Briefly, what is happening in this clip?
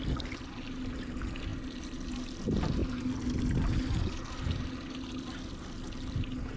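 Mercury outboard motor idling with a steady hum.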